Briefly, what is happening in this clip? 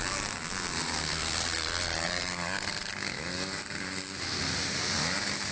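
Several motocross dirt-bike engines revving hard at once, their pitch rising and falling as the riders open and close the throttle.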